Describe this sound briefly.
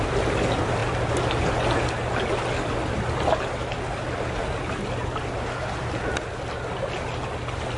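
Steady noise of water lapping at a pier a few feet below, over a steady low hum.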